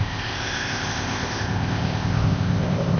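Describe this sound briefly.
Boeing 737 jet engines.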